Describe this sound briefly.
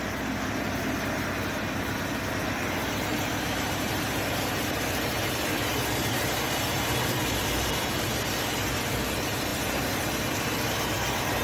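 Industrial electric roaster running, with grain in its drum: a steady machine hum under a continuous, even noise that holds level without a break.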